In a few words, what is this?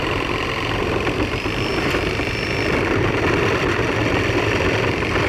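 reciprocating saw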